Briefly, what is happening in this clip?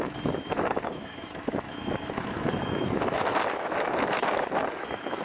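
ACE forklift's reversing alarm beeping in a steady, evenly spaced rhythm, over the forklift's engine working, which surges louder at times.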